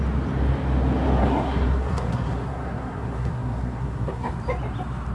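A chicken clucking twice, about four and a half seconds in, over a steady low outdoor rumble. A few faint clicks near the middle as a bamboo eel trap tube is handled.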